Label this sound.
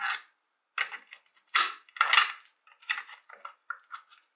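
pliers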